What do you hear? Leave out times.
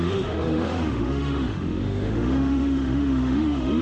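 Off-road dirt bike engine heard from onboard the bike, revving up and down continuously as the throttle is opened and closed, with quick rises and falls in pitch and no pause.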